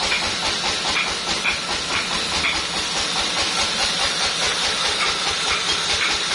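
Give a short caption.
A vertical band sawmill running and cutting a hardwood log: the machine's steady running with the hiss of the blade through the wood.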